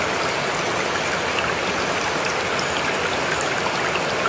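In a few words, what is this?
water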